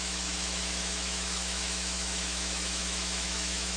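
Steady hiss with a low electrical mains hum underneath, the background noise of the recording in a pause between words.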